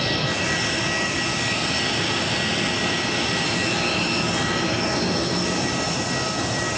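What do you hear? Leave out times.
Jet aircraft turbine running: a steady loud rushing noise with several high whining tones over it.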